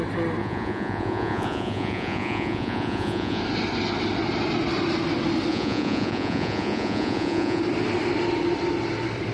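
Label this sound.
jet airliner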